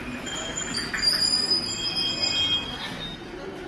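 Indian Railways express coaches rolling slowly to a stop, with a high squeal of several steady tones from about one second to three seconds in as the train brakes.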